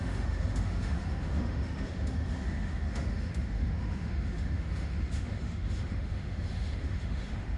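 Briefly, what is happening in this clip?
Freight cars rolling past on the rails.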